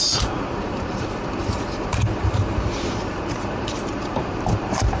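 Scattered light clicks and taps, with a few sharper ones about half a second, two seconds and five seconds in, over faint room hiss.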